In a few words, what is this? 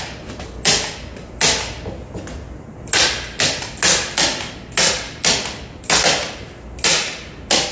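staple gun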